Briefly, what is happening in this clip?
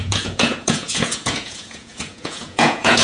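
Oracle cards being shuffled and handled by hand.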